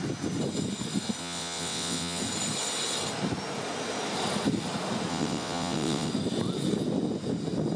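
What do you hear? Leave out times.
Ocean surf breaking and washing up a sandy beach: a continuous rushing roar with an irregular, gusty low rumble, shifting abruptly several times.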